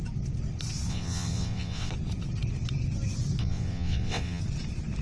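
Steady low rumble of a Hyundai Rotem Intercity+ electric train running at speed, heard inside the carriage. A few sharp clicks and ticks are scattered through it.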